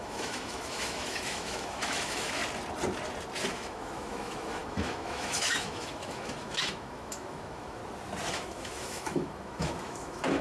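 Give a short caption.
Cardboard box and foam packing being handled while a multicopter kit is unpacked: rustling with scattered knocks and scrapes.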